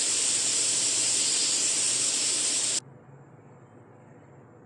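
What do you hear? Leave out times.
Kitchen utensils clinking a dozen or so times.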